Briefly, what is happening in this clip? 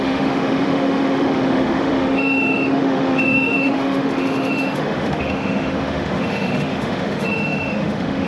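Kubota SVL65-2 compact track loader's diesel engine running steadily while it grades gravel.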